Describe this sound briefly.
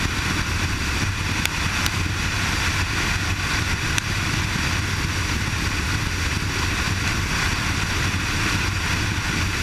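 Kawasaki KLR650's single-cylinder engine running steadily at highway cruising speed, mixed with wind and road noise.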